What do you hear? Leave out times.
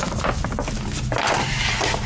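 A folded paper poster being unfolded and smoothed flat by hand: a string of short paper crackles and light taps.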